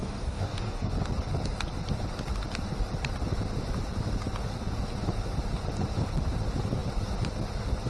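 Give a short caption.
Wind buffeting the microphone of a pontoon boat under way, over a steady low rumble from the boat moving through the water.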